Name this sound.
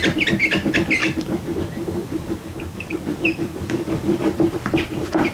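oil pastel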